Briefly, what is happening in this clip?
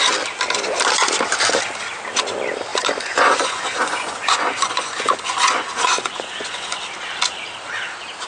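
Scattered light clicks and taps of small nuts being threaded by hand onto a gauge bracket's studs, with brief rattles as parts are handled.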